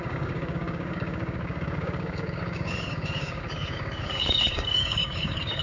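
Motorcycle engine running steadily at low speed, heard from on or beside the bike. A high, wavering squeal joins in about two and a half seconds in and is loudest near the end.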